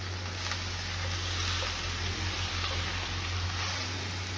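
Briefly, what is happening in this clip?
Shredded cabbage and potato sizzling in oil in a wok while being stirred and tossed with a silicone spatula, the hiss swelling and easing with the strokes. A steady low hum runs underneath.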